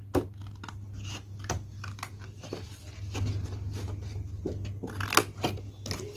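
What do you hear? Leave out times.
Scissors snipping through a sheet of paper in an irregular run of short cuts, with the paper rustling as it is turned.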